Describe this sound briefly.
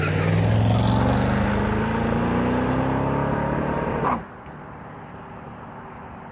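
C3 Corvette V8 accelerating hard as it drives past and away.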